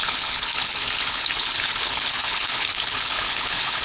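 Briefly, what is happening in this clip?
Sliced mushrooms frying in oil in a non-stick pan over a gas burner: a steady sizzle with scattered small pops.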